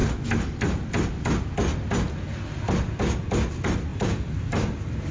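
A cleaver chopping roast pork on a chopping block: a steady run of sharp strikes, about three a second, that stops shortly before the end.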